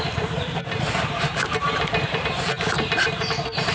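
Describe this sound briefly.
Chickens clucking.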